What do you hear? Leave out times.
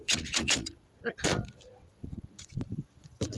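Metal tools and parts clinking and clattering.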